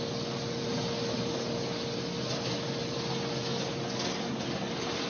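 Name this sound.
wood shredder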